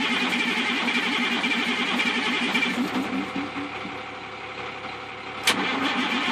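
Caterpillar diesel engine in a Freightliner Century Class semi being cranked over by its starter with a steady whine and rapid even pulsing. The cranking stops about two and a half seconds in, then a sharp click about five and a half seconds in and the cranking starts again: repeated attempts to start the engine after work on its fuel system.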